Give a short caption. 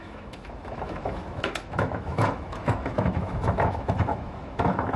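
Clattering knocks of a switched-off Numatic Henry vacuum cleaner's plastic body and handle as it is carried and set down on a concrete path, with footsteps.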